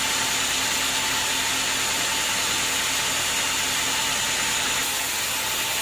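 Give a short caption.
Band sawmill running, its blade ripping lengthwise through a teak beam: a steady loud machine noise with a sawing hiss.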